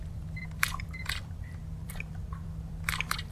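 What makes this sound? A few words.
fishing reel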